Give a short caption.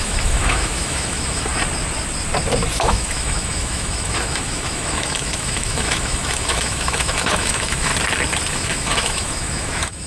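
Night insect chorus: a steady high whine with a fast, evenly pulsing trill beneath it. A few sharp knocks and taps break in.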